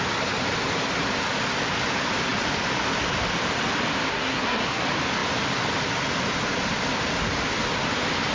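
Small waterfall cascade: white water rushing and splashing down a sloping bare rock face, a steady, even rush of water.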